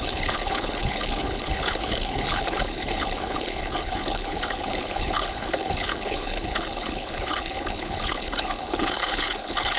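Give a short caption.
Mountain bike descending a rough dirt track: steady wind rush on a bike-mounted camera's microphone, with the frame and knobby tyres rattling over the ground.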